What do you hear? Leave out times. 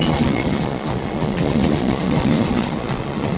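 Passenger coaches of an Indian Railways express rolling past at speed: a steady rumble of wheels on rail with a continuous clickety-clack as the bogies cross the rail joints.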